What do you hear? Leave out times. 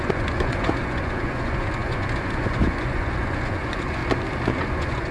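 Steady road and tyre noise of a car driving on a wet road, heard inside the cabin.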